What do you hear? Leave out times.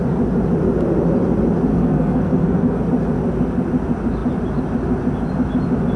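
DR1A diesel multiple unit approaching, its diesel engines giving a steady low drone.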